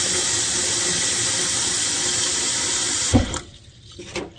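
Kitchen tap running into a small stainless steel bowl in a steel sink, a steady splashing rush. A little over three seconds in the water is shut off abruptly with a short knock, then a few faint clinks as the bowl is handled.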